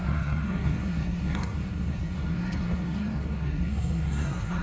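Steady low drone of running machinery, with a constant hum. A couple of faint clicks come about one and a half and two and a half seconds in.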